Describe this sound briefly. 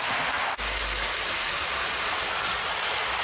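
Hornby OO gauge live steam model locomotive running on garden track.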